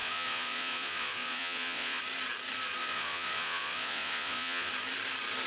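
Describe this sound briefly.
Die grinder spinning a carbide burr as it cuts the aluminum in the exhaust port bowl of an LT-1 cylinder head: a steady high whine that wavers in pitch as the cutter loads, over a grinding hiss.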